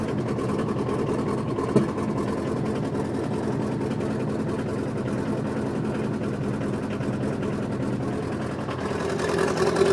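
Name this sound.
diesel engine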